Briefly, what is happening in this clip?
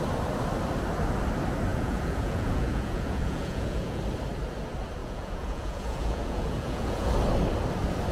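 Sea waves breaking and washing up a pebbly beach.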